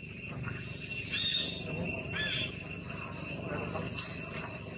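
Insects droning steadily in the trees, with a few short, high chirps about one and a half, two and a half and four seconds in.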